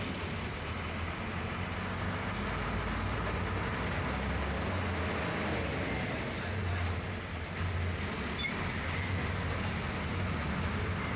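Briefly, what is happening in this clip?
Bus engine running and road noise heard from inside the moving bus's cabin, the low engine note swelling and easing as it drives.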